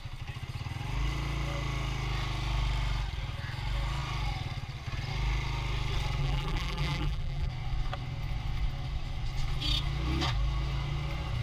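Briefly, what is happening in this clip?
Small motorcycle engine running while being ridden, heard from the rider's seat.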